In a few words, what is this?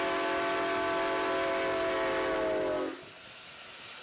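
steam whistle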